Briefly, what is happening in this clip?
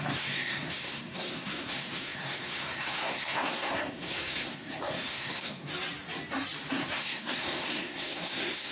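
Irregular scraping and rustling of dry cut grass and brush being worked by hand, with a faint steady low hum underneath.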